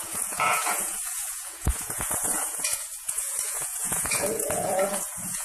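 Onions, ginger and garlic sizzling in hot oil in a wok while being stirred, with scattered scrapes and clicks of the stirring on the pan and a sharp knock about one and a half seconds in.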